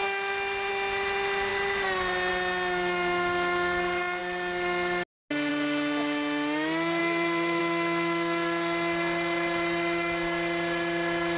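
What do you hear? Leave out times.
HobbyKing Swamp Dawg RC airboat's electric motor and air propeller running, a steady high whine heard from on board the boat.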